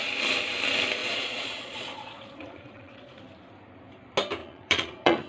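Hot kahwa poured from a steel pot through a mesh strainer into a cup, the stream running and tapering off over about three seconds. Near the end, three sharp clinks of the metal utensils.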